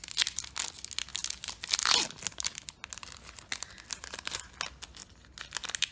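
Foil Pokémon TCG Crimson Invasion booster pack wrapper being torn open and crinkled in the hands, with dense crackling and one longer rip about two seconds in.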